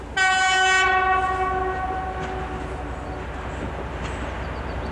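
TEP70BS diesel locomotive sounding its horn in one short blast about half a second in, the note ringing on and fading over the next two seconds. The approaching train's rumble then grows slowly louder.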